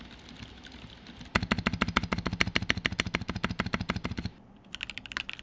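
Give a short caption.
Rapid typing on a D60 Lite polycarbonate 60% gasket-mount keyboard with GMK keycaps, many fast key clacks running together. The sound changes from section to section as the board is heard with different switches: Glorious Panda tactiles, Boba U4s and 8008 Inks.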